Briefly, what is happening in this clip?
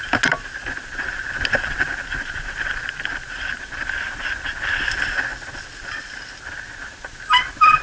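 Mountain bike ridden along a dirt singletrack through brush: an uneven rattle and rustle of the bike and vegetation over a steady high-pitched drone.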